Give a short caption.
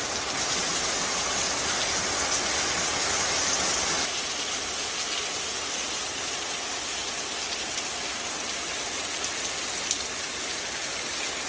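Heavy rain pouring down and splashing on the ground, a steady hiss.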